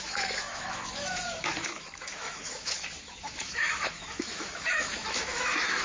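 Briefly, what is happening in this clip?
Domestic chickens clucking.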